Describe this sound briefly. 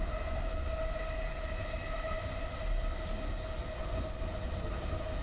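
Musashino Line electric commuter train pulling out and accelerating, heard from inside the carriage.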